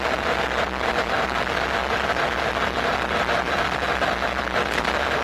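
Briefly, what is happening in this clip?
Steady wind and rolling noise from riding a Bafang BBSHD mid-drive electric bike, with a low hum underneath.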